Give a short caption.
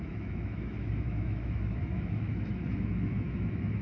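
Automatic tunnel car wash running: spinning cloth brushes and water spray working over foam-covered cars, over a steady low machinery hum.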